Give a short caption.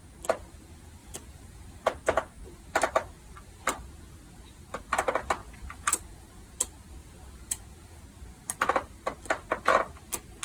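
Pages of a large art book's thick paper being turned by hand, quiet and close.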